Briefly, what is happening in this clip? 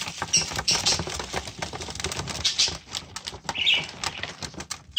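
An agitated budgerigar fluttering and flapping its wings in two long bouts of rapid beats.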